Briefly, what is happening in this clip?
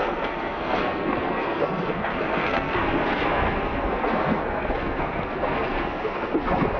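Water splashing and rushing around a kayak being paddled, with irregular splashes over a steady wash and wind noise on the microphone.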